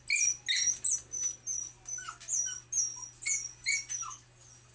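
Hungry puppy whining and squealing in a quick run of short, very high-pitched cries, about two or three a second, that die away near the end. The dog is begging for its food.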